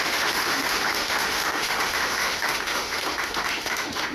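Audience applauding, many hands clapping densely and loudly, then dying away quickly right at the end.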